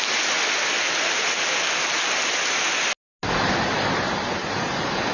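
Heavy rain pouring down in a steady hiss. About three seconds in the sound cuts out for a moment, then a second downpour follows with more low rumble in it.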